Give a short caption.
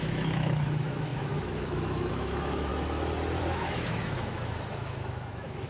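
Motorcycle engine running steadily while riding, under broad road and wind noise.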